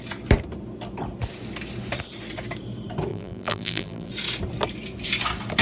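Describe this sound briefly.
Blue slime being squeezed, pressed and slapped on a countertop by hand: sticky clicks and small pops in quick clusters.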